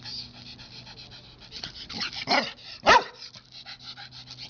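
Excited dog barking twice a little past the middle, the second bark the louder, over fast, steady panting.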